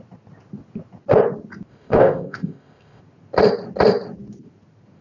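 Darts striking a bristle dartboard: a few sharp thuds spaced about half a second to a second and a half apart, with fainter ticks before them.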